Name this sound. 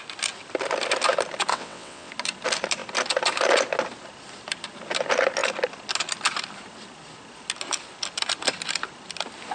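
rifle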